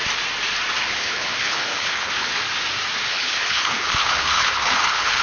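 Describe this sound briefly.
Many battery-powered Takara Tomy Plarail toy trains running together on plastic track, their small motors and wheels making a steady, dense whirring hiss with light clicking.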